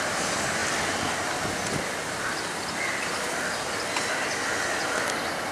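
Diesel locomotive engine running, heard from a distance as a steady even noise, with a few faint metallic clicks.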